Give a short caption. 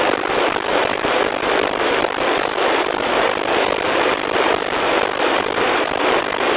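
NOAA 15 weather satellite's APT image signal, FM-demodulated by an RTL-SDR receiver: mostly steady static hiss with an even, rapid pulsing running through it.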